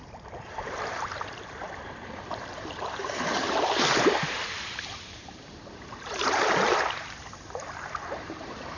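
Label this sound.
sea waves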